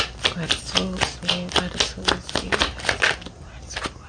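A tarot deck being shuffled by hand: a rapid run of crisp card flicks and slaps, several a second, stopping about three and a half seconds in.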